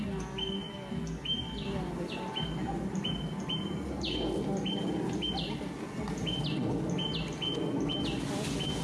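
A bird calling over and over, each call a short falling note paired with a short, level, high whistle, repeated steadily more than once a second. Beneath it is a faint, steady background noise.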